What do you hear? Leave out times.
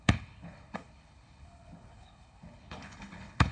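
A basketball knocking against the hoop and bouncing on an asphalt driveway during close-range shooting.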